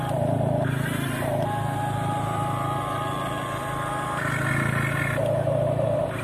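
Huina 1550 RC excavator's electric gear motors whining as the upper body slews round and the boom and arm move. The pitch and mix of the whine change every second or so as different motors cut in and out.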